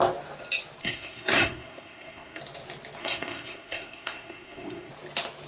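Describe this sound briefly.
Small plastic exhaust-fan parts being handled: irregular clicks, taps and scraping of plastic.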